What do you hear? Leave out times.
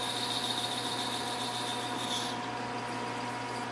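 Hendey metal lathe running with a steady hum while a small boring bar cuts inside the hole of an aluminium cap blank.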